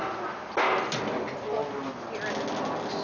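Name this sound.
knock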